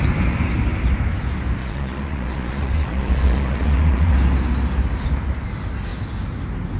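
Steady outdoor background noise with a low rumble, heaviest about halfway through, and faint high chirps.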